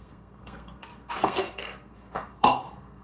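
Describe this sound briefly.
Makeup brushes being picked up and handled, with a few short clicks and knocks of their handles.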